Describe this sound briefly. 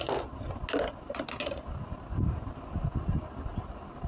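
A gloved hand rubs powder detergent and blue liquid soap into a wet, powder-covered yellow car sponge in a tub of suds. There are low handling thumps, and several runs of fine crackling clicks come in bursts.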